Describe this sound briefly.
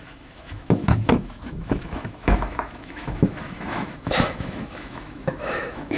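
Handling noise.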